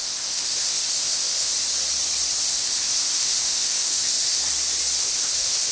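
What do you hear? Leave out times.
A steady, high-pitched hiss of a summer cicada chorus.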